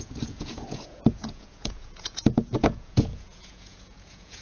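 Hands working a screw-on gas cartridge and a crumpled paper tissue: a run of small clicks and taps, busiest in the middle, as the stove's hose connector is unscrewed from the cartridge, with paper rustling.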